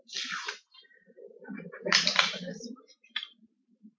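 Plastic screw cap of a glass hot sauce bottle being twisted open: a short rasping scrape, then a louder one about two seconds in, with a few light clicks.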